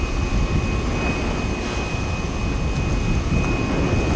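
Wind buffeting the microphone in a steady low rumble, over a constant engine drone with a thin high whine running through it.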